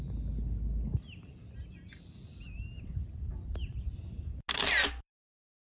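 Outdoor ambience on open water: low wind and water rumble for about the first second, then a quieter stretch with a few faint high chirps. A brief loud harsh burst comes near the end, and the sound cuts off abruptly to silence.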